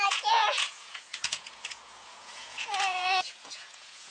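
A high-pitched voice making two short wordless sounds, the first quick and broken, the second a longer held tone, with a few light clicks in between.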